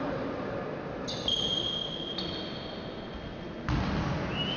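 Court noise of a basketball game on a hardwood floor: long, high thin squeals start about a second in, and a sudden thud comes near the end.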